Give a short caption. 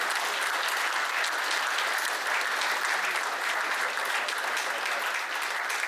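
Audience applauding.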